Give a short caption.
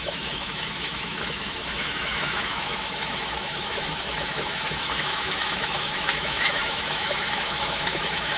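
Steaks searing in hot oil in a Le Creuset enameled cast-iron skillet.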